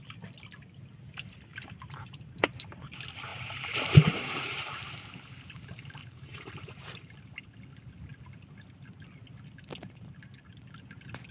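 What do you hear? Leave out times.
Water splashing and trickling around a man wading waist-deep through water hyacinth while fishing by hand.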